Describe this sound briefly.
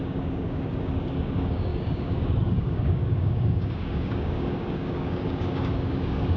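Machinery drone of the lake freighter Herbert C. Jackson passing close.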